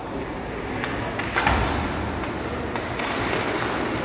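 Ice hockey play echoing in an arena: the steady scrape of skates on ice, with a sharp knock about one and a half seconds in and lighter knocks around it.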